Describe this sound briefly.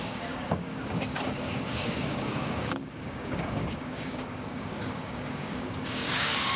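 Stockholm Metro C14 subway train rolling to a halt at a station platform, heard from inside the car.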